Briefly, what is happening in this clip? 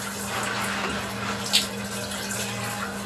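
Water spraying steadily from a handheld shower head and splashing onto skin, a continuous hiss with scattered small splashes and drips. A steady low hum runs underneath.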